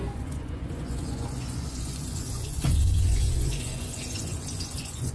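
Vegetable frying fat sizzling as it melts on a hot gas griddle plate. A knock about two and a half seconds in is followed by a brief low rumble.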